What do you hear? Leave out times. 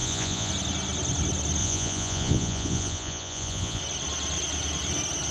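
Backhoe loader at work digging and loading soil, its diesel engine running under a steady high-pitched squeal that drifts slowly lower in pitch.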